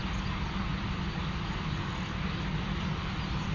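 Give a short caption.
Twin-engine jet airliner on its landing roll.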